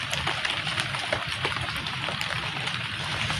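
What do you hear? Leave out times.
Steady rain falling on forest leaves and ground, with scattered sharp ticks of single drops.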